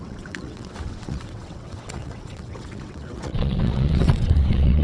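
Wind and lapping water around a small boat on open water, with a few faint ticks. About three and a half seconds in it jumps louder, with ragged low rumbling wind noise on the microphone.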